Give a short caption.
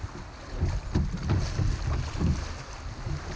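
Rushing river water and splashing around a kayak running a fast rapid, with heavy gusty rumble of wind buffeting on the microphone.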